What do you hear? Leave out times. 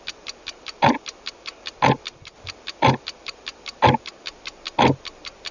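Steady rhythmic ticking.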